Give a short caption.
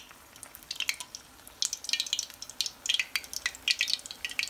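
Pumpkin-flower fritter frying in hot oil in a wok, a steady low sizzle with a few light clicks from a metal slotted spoon.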